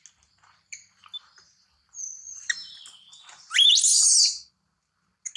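Infant macaque crying in shrill, high-pitched calls: thin cries build up, then a loud rising scream about three and a half seconds in.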